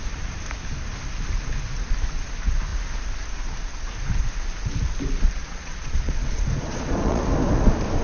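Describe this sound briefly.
Steady rain falling.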